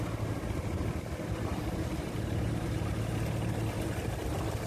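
Engines of a three-engine rice-paddy mud-leveling machine (cào cào) running steadily out in a flooded field, a low even drone.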